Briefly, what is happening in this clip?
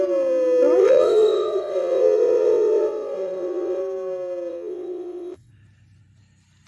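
Several overlapping long howls gliding slowly in pitch, loud.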